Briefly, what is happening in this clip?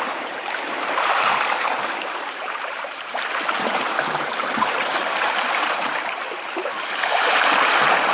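Small Black Sea waves lapping at the shore.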